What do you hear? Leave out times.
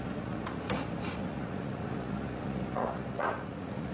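A glass bowl and kitchen utensils knocking against a nonstick frying pan as diced cooked chicken is tipped in.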